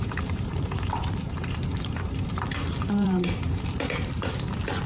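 Apple fritters deep-frying in a pan of hot oil: a steady sizzle with frequent sharp crackles and pops.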